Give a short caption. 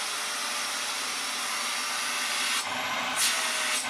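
Hoover Telios Pets 1700 bagged cylinder vacuum cleaner running steadily, far from silent but not unpleasant and without a high-pitched scream.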